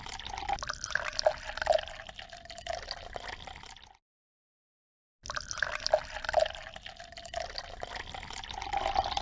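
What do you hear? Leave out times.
Water pouring and dribbling from a small plastic toy bucket onto sand, a trickle with many small drips.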